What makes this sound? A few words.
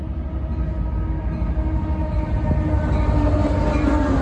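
passenger train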